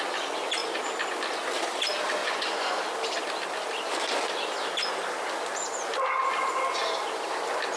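Great tit pecking seed inside a hollow gourd feeder: scattered sharp taps and clicks, with a few thin, high chirps. About two-thirds of the way through, a louder call with a held tone.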